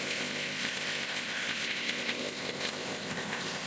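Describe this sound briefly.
Several go-kart engines racing on a dirt oval, a continuous buzzing drone that swells and fades in pitch as the pack passes and moves away, several times over.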